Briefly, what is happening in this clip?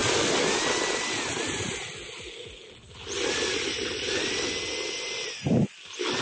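Cordless drill running under load, spinning a bolt down into a hole in a wooden block. The motor's whine wavers, and it runs in three spells.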